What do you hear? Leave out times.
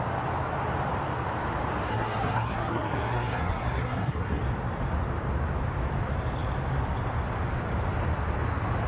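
Airliner engines at takeoff power heard across the airfield: a loud, steady engine noise.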